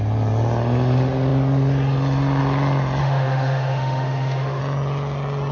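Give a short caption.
Diesel semi truck engine running loud at full load as it drags a weight-transfer pulling sled.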